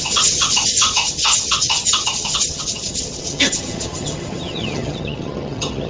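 Wildlife sound: a fast run of short, high-pitched animal call pulses, about five a second, dying away about three seconds in, followed by a few faint high chirps.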